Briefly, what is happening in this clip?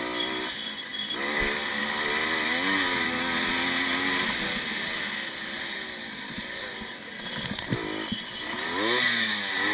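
1955 Maico two-stroke single-cylinder motocross bike racing, heard from on board: the engine revs up and falls off again and again as it is ridden through the gears, over jumps and round turns.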